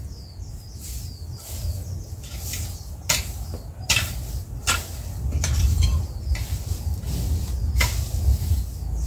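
Rake scraping through dry cut grass, short scratchy strokes roughly once a second, over a low steady rumble.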